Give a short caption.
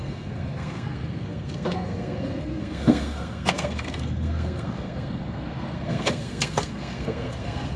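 Pliers working a steel drum-brake shoe hold-down pin and retainer: a handful of sharp metallic clicks and small scrapes spread out, over a steady low hum.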